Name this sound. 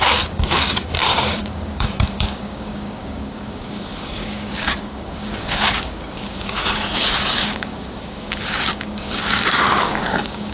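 flour sieve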